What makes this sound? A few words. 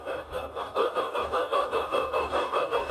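model locomotive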